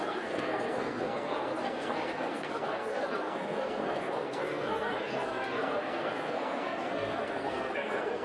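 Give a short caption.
Crowd chatter: many people talking at once in a room, a steady babble of overlapping conversation with no single voice coming through clearly.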